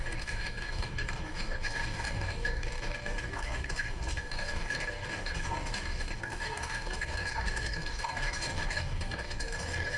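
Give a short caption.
Ice cubes clinking and rattling against the wall of a glass mixing glass as a bar spoon stirs a cocktail: a steady, rapid stream of small clicks.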